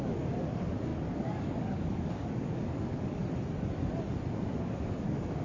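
Steady rush of a large waterfall and river, with a crowd of people chattering over it.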